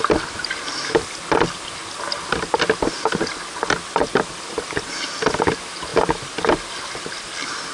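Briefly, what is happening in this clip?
Water sloshing and bubbling against an underwater camera just below the surface.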